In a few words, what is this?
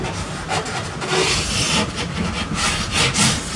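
drawing on paper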